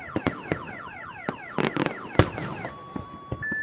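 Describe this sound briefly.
A car alarm siren cycling through its tones: a fast warble.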